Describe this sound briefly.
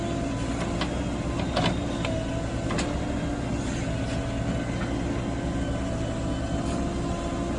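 Diesel engines of a loaded tipper truck and a JCB 3DX backhoe loader running steadily.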